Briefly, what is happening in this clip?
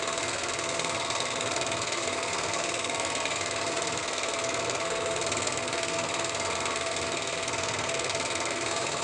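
Home-movie film projector running: a steady mechanical whir with a constant hum underneath, unchanging throughout.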